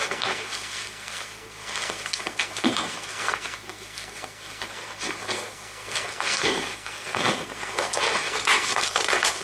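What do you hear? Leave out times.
Scattered rustles, scrapes and crackles of rope, clothing and straw as a tied-up man shifts on a straw-covered floor, working his hands free of the ropes.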